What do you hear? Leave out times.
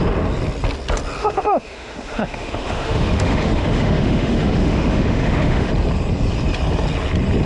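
Mountain bike rolling fast along a dirt and gravel trail, with wind rushing over the camera's microphone and tyre and trail noise underneath. The noise is steady.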